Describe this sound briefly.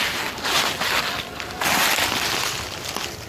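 Footsteps through a thick layer of fallen autumn leaves, rustling in uneven bursts.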